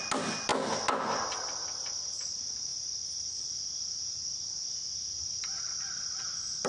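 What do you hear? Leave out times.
Hammer driving nails through a metal hurricane strap into a wooden rafter.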